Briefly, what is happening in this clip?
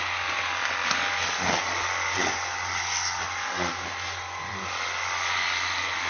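XTD cordless pressure washer running steadily.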